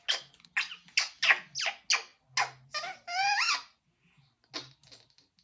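Congo African grey parrot chattering: a quick run of short squeaks and mumbled calls, then a wavering whistle about three seconds in, and a few more short calls near the end.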